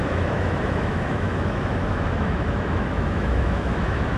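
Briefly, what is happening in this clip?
Steady vehicle noise: an even wash of sound, heaviest in the low range.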